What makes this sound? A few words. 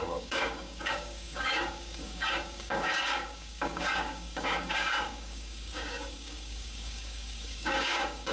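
griddle spatula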